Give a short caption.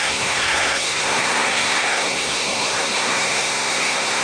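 Airbrush spraying paint.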